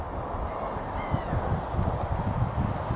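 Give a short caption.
Wind buffeting the microphone with a steady low rumble.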